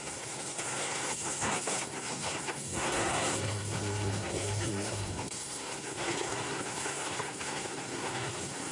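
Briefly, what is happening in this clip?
Gas welding torch flame hissing steadily while a steel tube joint is welded.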